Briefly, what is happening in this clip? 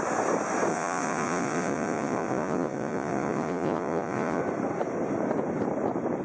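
Airbus A320-family airliner's twin jet engines passing low overhead on landing approach.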